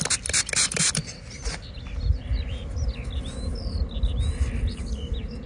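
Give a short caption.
Small birds chirping and calling.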